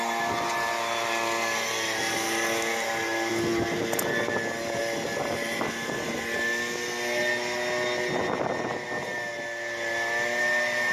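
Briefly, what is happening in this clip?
An engine running steadily.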